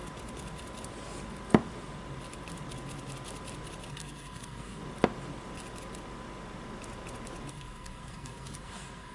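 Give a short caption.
Round stippling brush dabbing paint onto corrugated cardboard.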